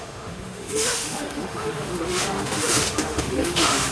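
Rustling of clothes and plastic wrapping being handled and sorted on a pile of shirts, with faint voices chattering in the background.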